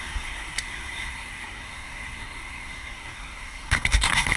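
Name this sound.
street ambience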